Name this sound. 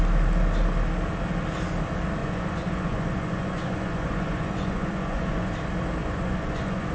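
background rumble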